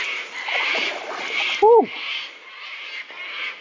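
High-pitched animal calls pulsing steadily, about two a second.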